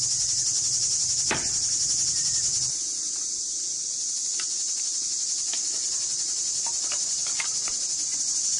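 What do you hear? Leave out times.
A steady, high-pitched chorus of crickets, with scattered sharp wooden knocks from a hatchet splitting firewood and split pieces being handled.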